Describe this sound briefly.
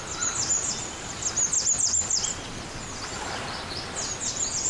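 Birds chirping.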